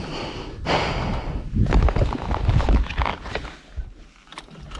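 A rider's forceful breaths and sniffs close to the microphone, several in a row about a second apart, with handling knocks as the goggles are pulled down, the loudest about two and a half seconds in.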